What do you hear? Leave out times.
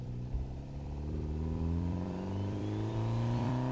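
Mitsubishi Lancer Evolution X's turbocharged 2.0-litre four-cylinder accelerating at light throttle, revs climbing and dropping back at each of several gear shifts. A faint turbo spool whistle from the new AGT 57 mm turbo rises and falls as it builds light boost.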